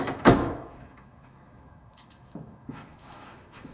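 A single sharp thump about half a second in, then a few faint knocks and taps, from a person moving about and handling the cardboard-and-wood target stand.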